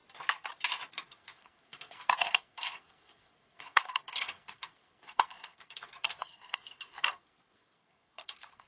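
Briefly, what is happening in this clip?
Metal clinks and taps of a wrench on a steel bolt and nut.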